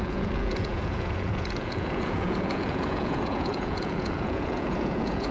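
Steady road and wind noise from a Zero 10x electric scooter riding over bumpy ground, with frequent small rattling clicks.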